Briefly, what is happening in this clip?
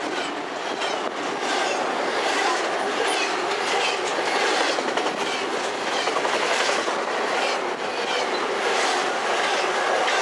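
Intermodal freight train's cars passing close by: a steady rolling noise of steel wheels on rail, broken throughout by the clickety-clack of wheels over rail joints.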